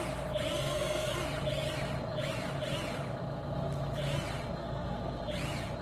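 Radio-controlled toy Volvo excavator driving on its tracks. Its small electric drive motors give a steady whine, with a higher sound that rises and falls about once a second. The sound fades near the end.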